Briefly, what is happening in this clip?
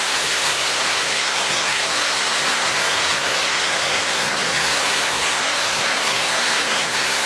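Steady rolling noise of O-gauge model trains running on three-rail track, with two long chord-like signal blasts from a model locomotive's sound system.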